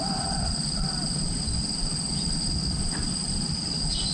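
Insects chirring steadily in two high-pitched tones, over a low rumble.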